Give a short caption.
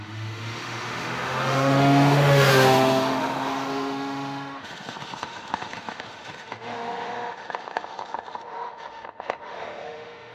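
Porsche 911 rally cars' air-cooled flat-six engines accelerating hard over several passes, the pitch climbing through each gear and dropping at every shift.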